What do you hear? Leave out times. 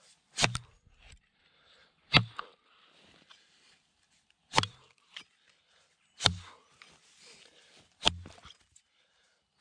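Axe chopping into a log.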